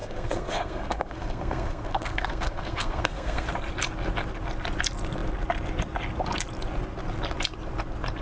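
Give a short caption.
Close-miked biting and chewing of food, many small wet clicks of the mouth over a steady low background hum.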